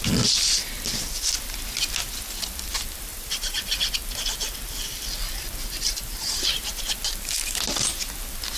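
Paper and cardstock being handled and pressed down on a tabletop: soft rustles and light scrapes with a few small clicks, and a sharper knock about seven and a half seconds in.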